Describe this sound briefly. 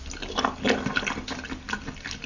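Close-miked wet chewing of raw oysters and sea grapes: many small irregular clicks, squishes and wet mouth sounds.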